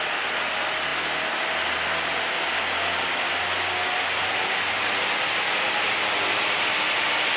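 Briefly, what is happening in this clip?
A BMW E60 530d under full throttle on a chassis dynamometer, its wheels spinning the rollers up to high speed: a loud rush of noise with a whine that climbs smoothly and steadily in pitch as road speed rises.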